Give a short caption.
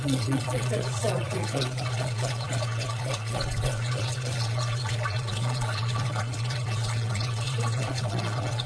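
A steady rushing noise over a constant low hum.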